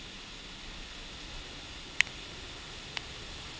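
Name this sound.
waterfall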